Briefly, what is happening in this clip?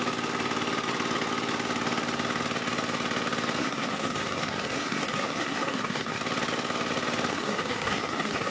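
The engine of a portable circular sawmill (serkel keliling) running steadily with no log in the cut, with a constant whine.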